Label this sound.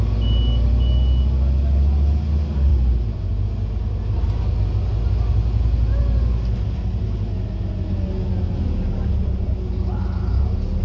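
bus engine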